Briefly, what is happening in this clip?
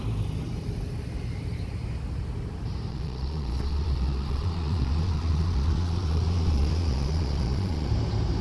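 Vehicles in a slow procession passing close by, with engine and tyre noise from police SUVs and a car.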